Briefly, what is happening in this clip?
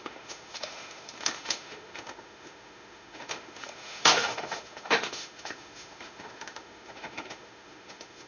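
Cordless drill boring pilot holes overhead into a wooden floor joist.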